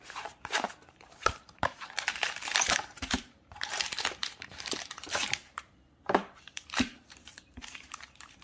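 Cardboard booster display box being opened: the lid and cardboard flap are pulled and torn back, with irregular rustling and sharp clicks, then the foil-wrapped booster packs crinkle as they are lifted out.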